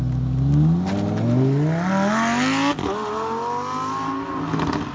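Lamborghini Huracán's V10 engine accelerating hard as the car pulls away, revs climbing through a gear, then a quick upshift with a drop in pitch about three seconds in and the revs climbing again before easing off near the end.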